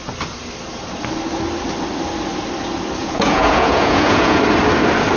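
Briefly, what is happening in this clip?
Commercial combi steam oven door opened with a sharp click.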